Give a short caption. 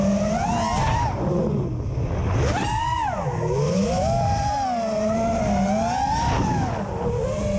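Five-inch FPV freestyle quadcopter's brushless motors and three-blade props whining, recorded on the drone's own camera. The pitch rises and falls with throttle.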